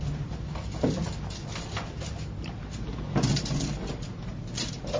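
Handling noises from a tape measure and an electric unicycle: a knock right at the start, then scattered light clicks and taps, with a brief rustling scrape about three seconds in.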